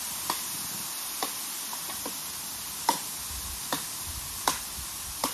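A series of sharp, short knocks at an uneven pace, about a dozen in all, over a faint steady hiss.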